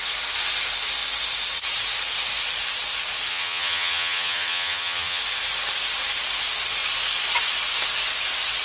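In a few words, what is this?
frying steak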